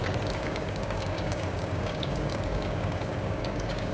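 A thick khoya-and-sugar mixture, roasted pink, is faintly sizzling in a non-stick pan on low heat, with scattered small crackles and pops over a faint steady hum.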